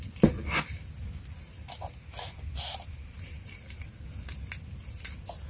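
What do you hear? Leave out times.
Hands handling things on a paper-covered tabletop.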